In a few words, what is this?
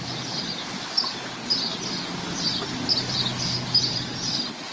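ship engine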